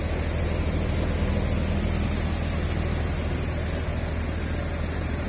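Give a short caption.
Four-fan hadamba cutter-thresher running steadily: a dense rushing noise from its fans and drum over a low, steady engine hum.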